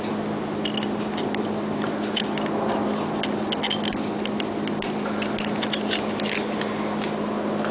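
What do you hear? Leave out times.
Irregular small clicks and taps, a couple of dozen of them, scattered unevenly over a steady low hum, with no ringing from the phone's bell gongs.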